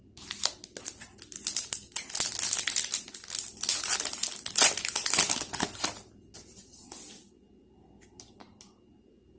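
A Topps Gypsy Queen trading-card pack wrapper being torn open by hand and crinkling, a dense run of crackling that starts about half a second in and lasts about six seconds, followed by a few faint crinkles.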